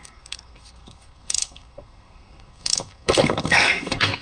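Ratcheting screwdriver clicking as it tightens a hose clamp on a boat's fuel line at the primer bulb: a brief run of rapid clicks about one and a half seconds in, then longer runs of clicking near the end.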